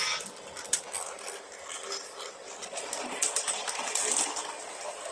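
Lionel O gauge diesel model locomotive running on three-rail track. Its horn sound cuts off about half a second in, and then comes an irregular clicking and rattling of the wheels and motor as it rolls along.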